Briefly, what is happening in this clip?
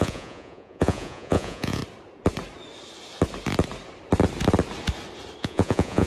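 Grand-finale barrage of aerial fireworks: consumer cakes and shells firing bang after bang in rapid succession, with crackle between the reports.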